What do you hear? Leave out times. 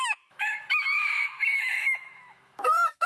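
Roosters crowing, one crow after another: four long crows.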